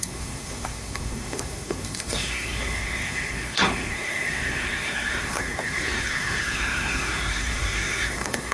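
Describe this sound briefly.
Rubber balloon filled with white foam squeezed in the hands, with rubbery rustles and a few sharp clicks of fingers on it.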